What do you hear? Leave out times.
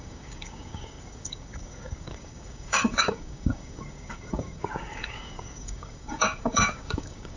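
A person eating up close: chewing and mouth sounds, with scattered sharp clicks and clinks of a utensil against a dish.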